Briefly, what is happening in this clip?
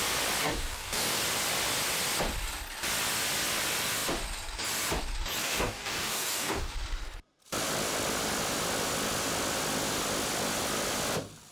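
Quad-mounted M134 Miniguns, 7.62×51mm six-barrel electric rotary machine guns, firing a series of bursts. At this rate of fire each burst is one continuous ripping noise rather than separate shots.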